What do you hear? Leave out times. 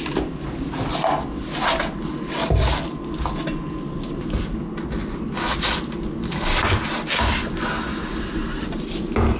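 Kitchen handling sounds: a chef's knife cutting through a toasted burrito on a wooden cutting board, with a series of separate knocks and scrapes of the blade and the board.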